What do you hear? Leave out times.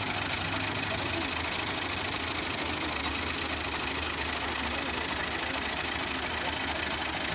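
Fiat 480 tractor's three-cylinder diesel engine running steadily, with no revving.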